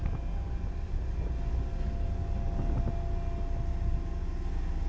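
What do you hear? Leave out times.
Cat CS433E smooth drum roller's diesel engine running steadily as the machine works over dirt subgrade.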